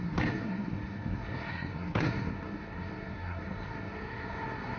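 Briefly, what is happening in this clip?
Aerial firework shells bursting overhead.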